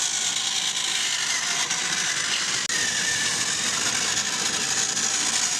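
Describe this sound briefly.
Battery-powered Trackmaster toy tram's small electric motor and plastic gears whirring steadily as it runs along the plastic track, the pitch wavering slightly now and then.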